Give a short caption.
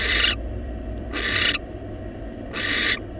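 Barn owl giving long rasping hiss calls.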